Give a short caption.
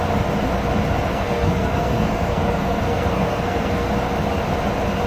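Steady mechanical drone of a ship under way, a low rumble with a constant hum in it from the vessel's engines and machinery.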